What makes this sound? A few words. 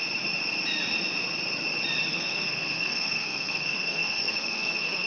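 insects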